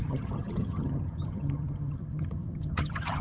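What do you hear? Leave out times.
Paddle strokes in lake water from a paddleboard: splashing, with water dripping onto the board.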